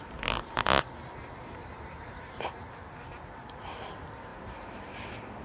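Steady, high-pitched insect chorus, with two brief bumps about half a second in.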